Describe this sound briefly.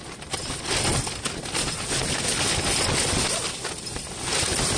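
Ice-fishing tent fabric flapping and snapping in a strong wind: an irregular run of sharp knocks and rustles over a constant rushing noise.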